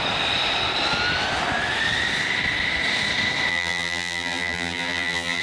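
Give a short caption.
F-35 fighter's single jet engine running on the ground, a steady high-pitched whine over a rushing noise that jumps in loudness several times.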